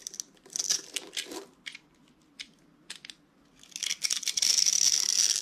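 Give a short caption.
A utility-knife blade cutting through a bar of dry soap, scoring it into small cubes and slicing them off with crisp crackling crunches.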